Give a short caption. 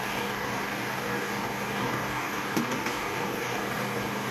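Steady machine hum, like a motor or fan running.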